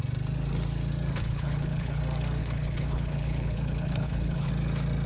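Bentor (motorcycle-powered pedicab) engine running steadily and loud while riding down a dirt road, heard from on board.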